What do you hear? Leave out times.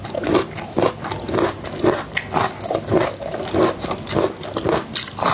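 Close-miked chewing of peeled garlic cloves.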